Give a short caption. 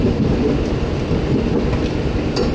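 Jeep Wrangler JKU's plastic evap canister knocking and clicking against its mounting bracket as it is pushed up by hand and seated in place: about ten short, sharp knocks spread irregularly over a steady low hum.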